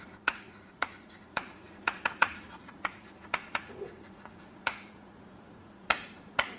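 Chalk writing on a chalkboard: a string of sharp taps and short scratches as letters are written, with a brief pause about two-thirds of the way through.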